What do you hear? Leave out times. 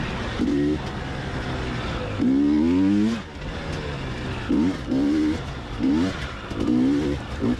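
Dirt bike engine revving up and down as the rider opens and closes the throttle, its pitch repeatedly climbing and dropping.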